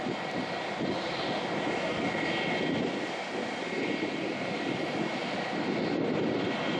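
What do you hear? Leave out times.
Airbus A320's IAE V2500 jet engines running as the airliner taxis away: a steady jet noise with a thin high whine, over an uneven low rumble.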